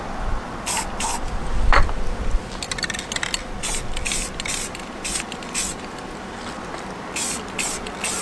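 Aerosol spray-paint can hissing in a series of short bursts as paint is sprayed onto a steel hitch. There is a sharp click about one and a half seconds in.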